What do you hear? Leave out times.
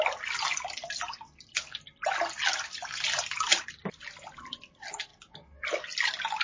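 Water in a plastic tub splashing and dripping as a smartphone is plunged in and lifted back out by hand. The sound comes in several irregular bursts, with three longer stretches of splashing.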